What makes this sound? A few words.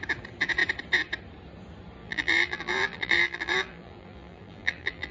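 duck call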